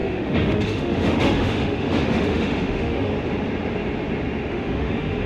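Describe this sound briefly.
Kawasaki R142A subway car running through a tunnel, heard from inside.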